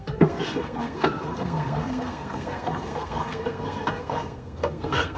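Utensil stirring and scraping in a cooking pot, with several sharp clinks against the pot and a faint frying sizzle beneath.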